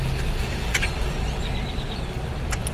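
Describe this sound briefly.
A flock of grackles calling, with scattered short whistles that rise and fall and sharp clicks, over a steady low rumble.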